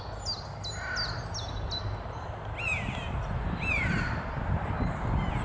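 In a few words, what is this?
jay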